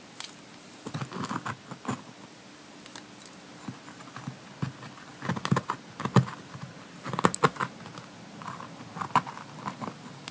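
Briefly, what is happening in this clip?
Metal utensil scraping and digging into crumbly fungus-bed substrate in a plastic tub: scattered soft clicks, scratches and crumbling taps at an irregular pace, heaviest in a few short clusters.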